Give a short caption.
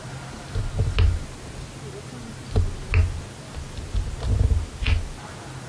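Diamond painting drill pen pressing square resin drills onto the sticky canvas.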